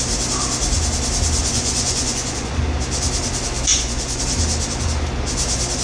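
A spice grinder being twisted to season meatball mixture: a steady gritty hiss with short pauses, and a single sharp click about three and a half seconds in.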